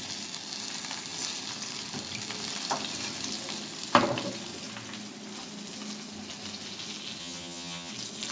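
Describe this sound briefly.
Batfish cutlets sizzling in oil in a shallow frying pan, a steady hiss throughout.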